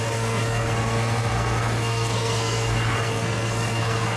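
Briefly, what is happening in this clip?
Vacuum cleaner running steadily with a high whine, being run over a cat's fur.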